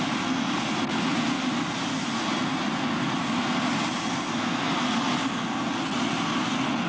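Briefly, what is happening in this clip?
Helicopter running on the ground after landing, its engine and rotor making steady, unbroken noise.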